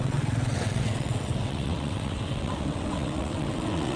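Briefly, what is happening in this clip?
Steady low outdoor rumble of wind and distant motor traffic.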